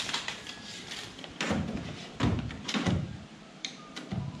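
Steel tape measure being handled and repositioned against a plywood board: a scatter of light knocks and clicks, several in a row, with quieter gaps between.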